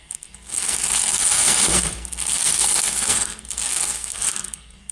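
Plastic packaging film crinkling as hands handle a door mat wrapped in it. It comes in three stretches, with a sharp crack about two seconds in.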